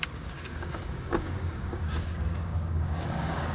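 Flathead screwdriver prying at a stuck old water pump, giving a few scattered sharp metal clicks and scrapes over a steady low rumble.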